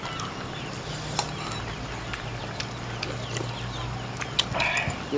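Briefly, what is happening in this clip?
Spoons and chopsticks clinking against bowls and a pan during a meal, over a low steady hum.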